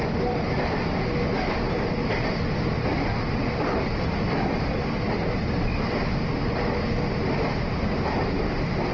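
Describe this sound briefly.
Meitetsu Hiromi Line train running between stations, heard from inside the carriage: a steady rumble of wheels on rail.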